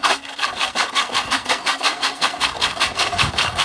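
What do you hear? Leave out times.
Golden Retriever hand-held drywasher being shaken hard, gravel and sand rattling and scraping inside its sheet-metal box.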